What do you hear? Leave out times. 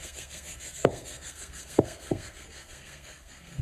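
A small hand brush scrubbing carpet on a stair tread, with about six dull knocks at irregular intervals as the brush hits the step.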